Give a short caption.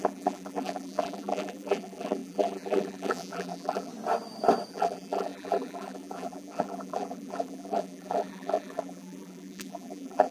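Screwdriver turning the screw at the centre of a top-loading washing machine's plastic pulsator.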